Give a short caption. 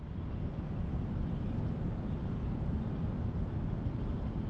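GEPRC CineLog 35 FPV drone's brushless motors and propellers whining at a steady low speed while it sits on the ground.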